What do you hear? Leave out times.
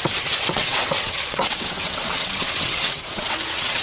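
Gloved hands squeezing and tossing sliced raw pork belly with its seasoning in a steel bowl: wet meat squelching and plastic bags crinkling, with irregular small clicks and slaps.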